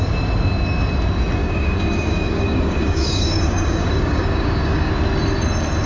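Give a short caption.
WDP4D diesel-electric locomotive (EMD 16-cylinder two-stroke engine) approaching slowly.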